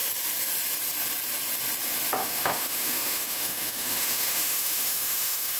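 Onions frying in hot oil in a pan, a steady sizzle, as ginger-garlic paste is added and stirred in with a spatula. Two brief squeaks a little over two seconds in.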